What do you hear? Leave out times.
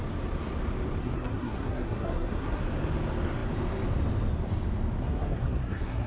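Car driving through city traffic: a steady low rumble of engine and road noise, with a few short clicks.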